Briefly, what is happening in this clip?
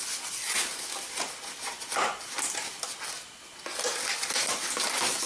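A cardboard toy box being opened and handled: irregular clicks, scrapes and crinkles of cardboard and plastic packaging.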